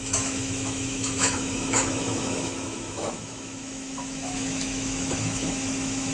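Raw animal lungs being handled in a plastic basin of water, with a few short splashes and knocks, over a steady low hum.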